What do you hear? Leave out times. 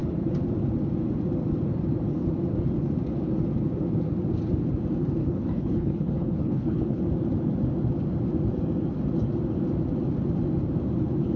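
Steady, low drone of an airliner cabin in cruise flight, the engine and airflow noise heard through the cabin, with a faint steady hum on top.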